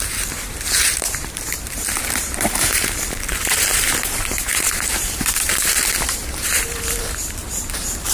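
Footsteps crunching through dry bamboo leaf litter and fallen canes, an uneven crackling with sharp snaps.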